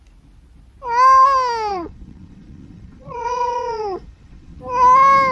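Domestic cat meowing three times, each call about a second long and arching up then down in pitch. The cat seems to be in a very bad mood.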